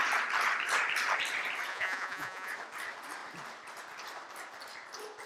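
Audience applauding, many hands clapping, loud at first and gradually dying away over the last few seconds.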